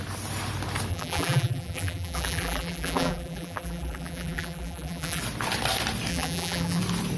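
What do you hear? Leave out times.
Thin plastic courier bags crinkling as they are handled, with a few sharp clicks.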